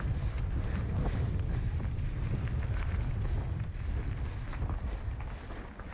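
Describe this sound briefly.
Wind buffeting the microphone during a mountain bike ride, with scattered knocks and clicks from a Ragley Mmmbop hardtail rattling over rough trail.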